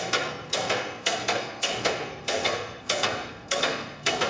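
Hammer blows on metal: a steady run of sharp, ringing strikes, about two a second and often in quick pairs, stopping near the end.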